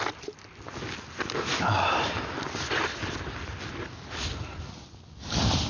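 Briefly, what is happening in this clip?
Scattered crunching and rustling of boots, knees and winter clothing shifting on packed snow.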